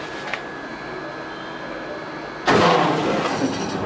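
A large cardboard box being handled on a table. About two-thirds of the way in there is a sudden loud scrape and thump that dies away over a second, over a faint steady high tone.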